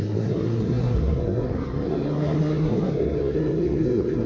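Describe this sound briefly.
Pit bike engine at full racing effort, heard from the handlebars: it revs up hard through the gears on the straights and falls away into each corner, several times over, with wind rushing past.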